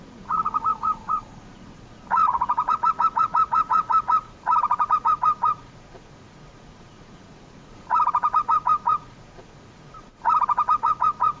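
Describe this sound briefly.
Zebra dove (perkutut) cooing.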